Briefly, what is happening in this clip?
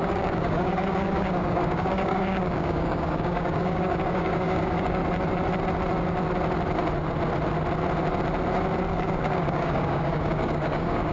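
Phantom quadcopter's motors and propellers buzzing loudly and steadily, picked up close by the action camera mounted on the drone.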